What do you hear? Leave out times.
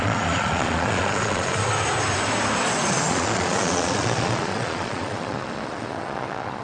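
Boeing 737's twin CFM56 turbofans at approach power as the airliner passes low overhead on final approach, gear down.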